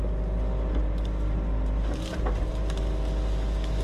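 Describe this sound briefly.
Mini excavator's diesel engine running steadily, with repeated sharp knocks and cracks of wood breaking as trees are cleared.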